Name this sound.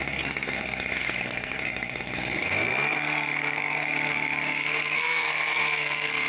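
brush cutter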